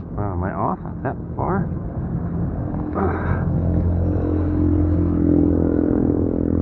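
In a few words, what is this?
pinpointer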